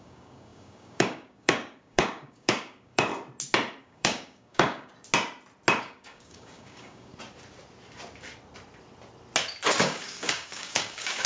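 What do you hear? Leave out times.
A hand-forged knife chopping into a block of dry, hard hickory.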